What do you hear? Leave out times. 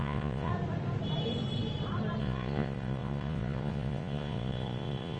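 Vehicle horns honking again and again in busy street traffic.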